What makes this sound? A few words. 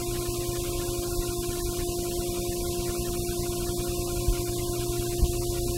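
electrical hum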